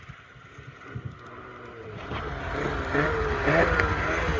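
Snowmobile engine at a distance, faint at first, then growing louder about halfway through as the sled climbs through the trees, its pitch rising and falling with the throttle.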